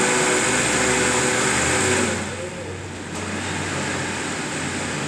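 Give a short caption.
Countertop blender running loud on a liquid mixture, its motor whirring with shifting pitch.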